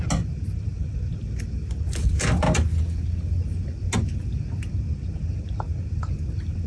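Hand-handling noises at a fly-tying vise: a few brief rustles and knocks, the loudest cluster about two seconds in, over a steady low background rumble.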